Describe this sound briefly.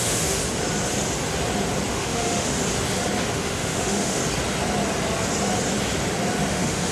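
Hardboard production line machinery running steadily, a constant low hum and rumble, with short hisses now and then.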